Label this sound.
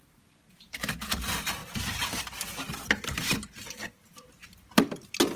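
rustling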